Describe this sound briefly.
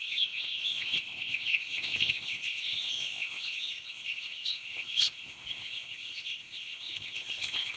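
Hundreds of five-day-old broiler chicks peeping at once, a dense, unbroken chorus of high, short cheeps.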